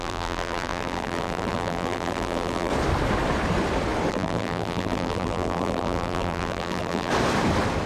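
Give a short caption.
Sea waves washing in, with wind buffeting the microphone.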